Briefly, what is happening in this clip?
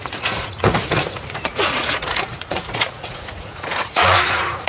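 Footsteps and knocks on wooden planks, irregular thuds and clatters.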